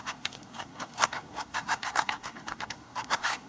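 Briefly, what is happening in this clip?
A small hand blade sawing up and down through a block of layered foam.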